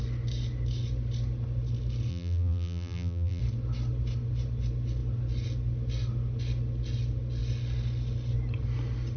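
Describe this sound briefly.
Executive Shaving Co. Outlaw stainless steel double-edge safety razor cutting through lathered stubble in repeated short strokes, a crisp rasp with each pass, over a steady low hum.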